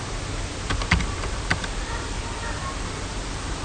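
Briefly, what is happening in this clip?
Computer keyboard being typed, with scattered, unevenly spaced keystrokes over a steady low hum.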